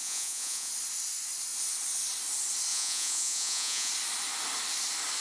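Airbrush spraying paint: a steady hiss of compressed air from the nozzle, fed from a compressor regulated down to about 60 psi.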